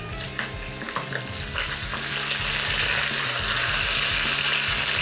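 Pork sausages sizzling as they brown in hot oil in a pot, the sizzle growing louder about two seconds in. A few light clicks come from a spatula stirring them against the pot in the first two seconds.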